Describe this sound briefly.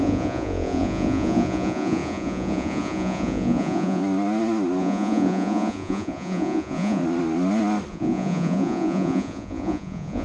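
Enduro motorcycle engine heard close up from on the bike, revving up and falling back again and again as the rider accelerates and shifts along a rough dirt trail, with knocks and clatter from the bike over the bumps.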